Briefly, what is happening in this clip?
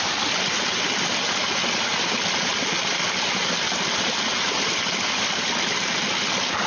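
Water pouring from clay-pot spouts in a mud wall and splashing into a pool, a steady rushing and splashing.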